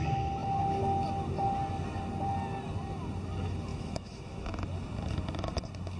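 Loudspeaker soundtrack of a projection-mapping light show: a low, steady drone with a held higher tone over it during the first half, then a little quieter.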